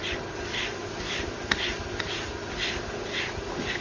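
Grooming brush stroked repeatedly through a cat's fur: faint, soft swishes about two a second, with one small click partway through.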